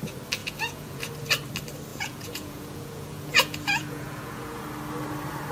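Domestic cat chirping: a string of short, faint chirps, each falling in pitch, with two clearer ones about three and a half seconds in.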